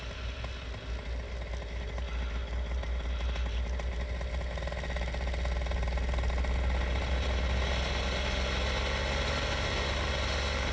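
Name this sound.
aircraft engine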